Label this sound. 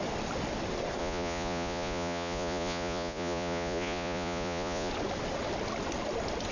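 stream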